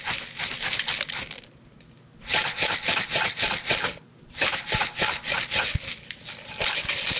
shaking can filled with oatmeal, grains, or other granules
Clean, dry recording of a roughly half-filled metal can (the ribbed kind used for most canned food - probably steel, tin, or a blend of the two) containing dry oatmeal being shaken. A variety of forces and speeds were used to create a diverse assortment of sounds. Originally recorded specifically for canned oatmeal sounds, but could easily work for shaken cans containing most kinds of tiny, dry granules such as rice, nuts, grains, etc. A metal can was used for the unique, metallic timbre it produces - a glass jar or plastic container would sound different.